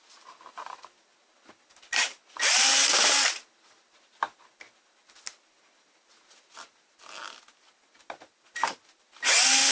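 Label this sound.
power drill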